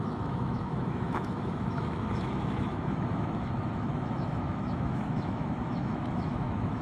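Steady low rumble of wind on the microphone, with small birds giving short falling chirps every so often. There is a single click about one and a half seconds in.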